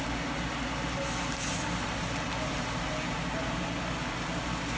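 Steady low background hum with an even hiss, unchanging throughout.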